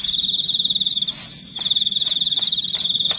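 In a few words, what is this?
animal call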